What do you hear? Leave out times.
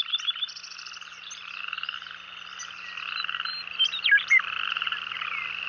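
Chorus of small animals calling: rapid pulsed trills and chirps layered over one another.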